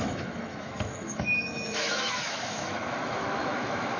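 Rear-loader garbage truck's engine running steadily, with a couple of knocks about a second in and a sharp hiss of air about two seconds in.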